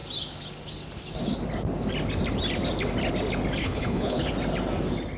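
Many small birds chirping and twittering over a steady low background noise. The chirping is sparse at first, thickens about a second in, and the sound cuts out briefly near the end.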